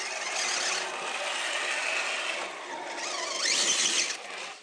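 Electric motor and gear drivetrain of a radio-controlled scale crawler whining under throttle as it climbs over rocks. The whine rises and falls in pitch and is loudest about four seconds in.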